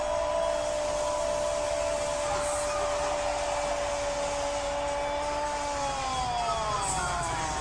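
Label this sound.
man's voice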